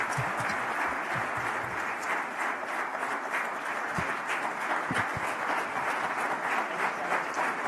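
Large audience applauding, a steady dense clapping without a break.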